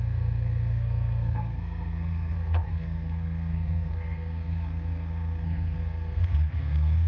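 Pinzgauer military off-road truck's engine running with a steady low rumble, with a single sharp knock about 2.5 seconds in.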